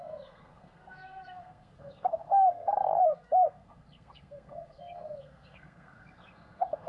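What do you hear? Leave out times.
Spotted dove cooing.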